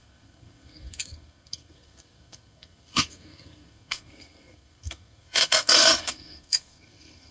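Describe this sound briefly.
Small plastic-and-metal microwave micro switches being handled. Several short runs of clicking and clattering, with single sharp clicks in between.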